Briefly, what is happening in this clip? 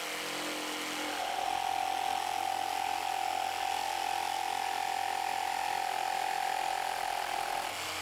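Mafell P1CC jigsaw's 900 W universal motor running under load as its blade cuts a tight scroll through a thick piece of hard, old rafter timber.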